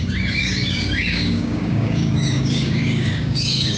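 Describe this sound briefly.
A flock of cockatiels chirping and calling, many short, overlapping calls with no break.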